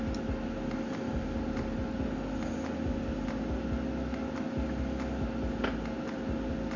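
Steady low electrical hum with a faint hiss, broken by a couple of faint clicks.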